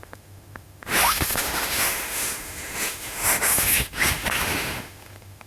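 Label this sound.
zipper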